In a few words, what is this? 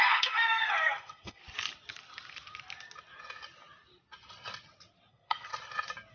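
chicken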